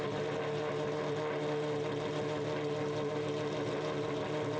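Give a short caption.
Pagani Huayra R's naturally aspirated V12 idling steadily just after start-up.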